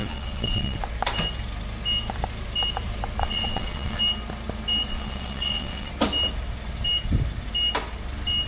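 Forklift warning beeper sounding a short high beep about every 0.7 seconds, over the steady low hum of the propane forklift's engine running. A few sharp knocks come through, the loudest near the end.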